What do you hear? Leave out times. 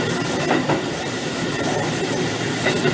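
Kotoden 1300-series electric train (ex-Keikyu 1000 series) running on jointed track, heard from inside the cab.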